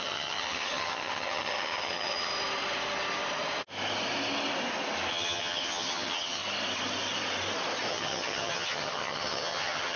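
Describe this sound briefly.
Heavy container truck's diesel engine running with a steady low hum, together with the noise of the rig moving over a rough dirt road.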